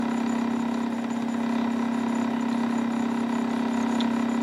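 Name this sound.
electrical hum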